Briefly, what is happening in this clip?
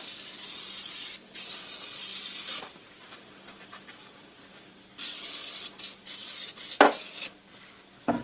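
Aerosol oven cleaner hissing as it is sprayed onto a cast iron frying pan in a sink.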